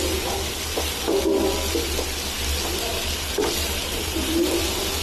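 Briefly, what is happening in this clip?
A wooden spatula stirs and scrapes masala-coated raw banana slices around a non-stick frying pan over a faint sizzle. It knocks against the pan a few times and scrapes with short squeaks.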